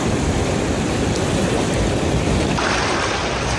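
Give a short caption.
Sea surf breaking and washing up a sandy beach in shallow water. The rushing noise swells and eases with each wave.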